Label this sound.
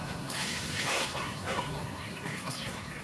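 pouring water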